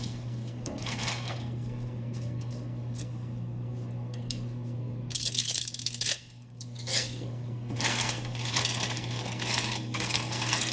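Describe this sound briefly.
Dry spaghetti noodles snapped in half by hand, the pieces dropping into a pot of broth: irregular bursts of brittle cracking.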